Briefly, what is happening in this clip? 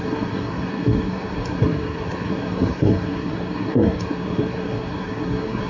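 Scissors snipping the tailor's-tack threads between two layers of fabric: a few faint, scattered clicks and soft cuts.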